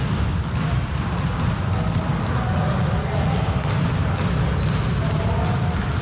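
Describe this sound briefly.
Many basketballs being dribbled at once on a hardwood gym floor: a dense, continuous patter of overlapping bounces. Short high sneaker squeaks come now and then as players move.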